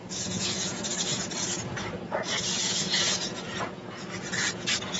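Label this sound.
rag rubbing wood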